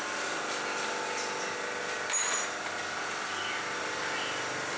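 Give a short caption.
Car repair workshop noise.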